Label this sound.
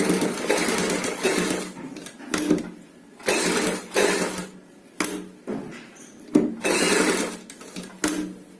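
sewing machine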